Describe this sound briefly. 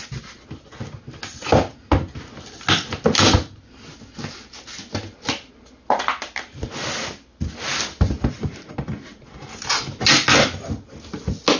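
Crowbar prying the fasteners off a shipping box. Irregular knocks and clicks, with some scraping and tearing, come in uneven groups with short pauses between.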